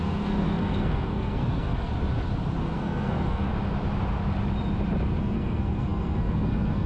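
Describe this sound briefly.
Steady noise of a moving road vehicle: an engine hum under road noise, even in level throughout.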